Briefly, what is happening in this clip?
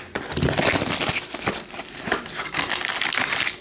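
Clear plastic shrink wrap crinkling and tearing as it is stripped off trading-card boxes, with foil card packs rustling, in irregular bursts.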